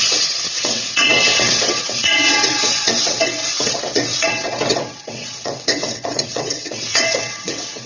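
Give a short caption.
Chopped onions and tomatoes sizzling in hot oil in a stainless steel pot while a steel ladle stirs them, scraping and clinking against the metal.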